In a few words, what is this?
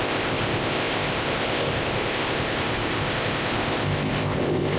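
wind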